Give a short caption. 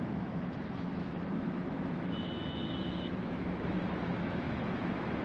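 The engines of a China Eastern Airbus A321 climbing out after takeoff, a steady low jet roar.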